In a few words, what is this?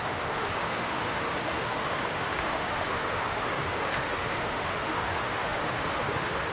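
ambient noise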